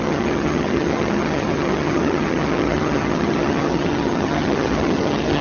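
Steady rushing hum of a New York City subway shuttle train standing at the platform, its equipment running as the doors close.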